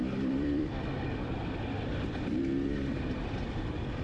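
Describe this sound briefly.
2021 KTM 300 XC TPI's single-cylinder two-stroke engine running under way.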